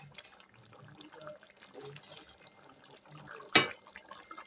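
Curry gravy simmering faintly in an aluminium kadhai, with two sharp knocks near the end about a second apart.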